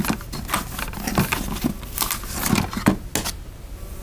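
Unboxing packaging being handled: plastic and cardboard rustling, broken by about six sharp clicks and knocks spread over a few seconds.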